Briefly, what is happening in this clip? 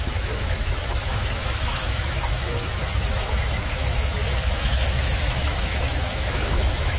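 Rain falling, an even hiss with scattered sharp ticks of drops striking close by, over a steady low rumble.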